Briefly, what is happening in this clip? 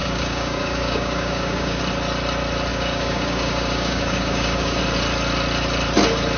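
DR K28 Pro kinetic log splitter's small gas engine running steadily as hardwood rounds are split, with a handful of sharp knocks and cracks as the splitter fires and the wood gives way.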